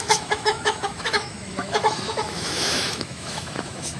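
Chicken clucking: a quick, uneven run of short clucks over the first two seconds or so. A soft rustle follows, from the cast net being gathered up.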